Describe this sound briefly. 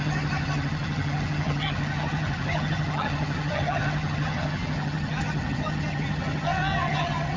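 Outdoor football-game ambience: scattered distant shouts from players over a steady low rumble, with a few sharp thumps of the ball being kicked.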